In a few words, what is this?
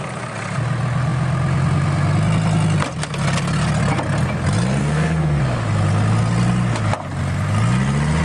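off-road vehicle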